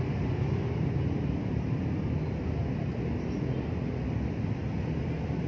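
Steady rumble of road traffic from an elevated highway, an even noise with no single vehicle standing out.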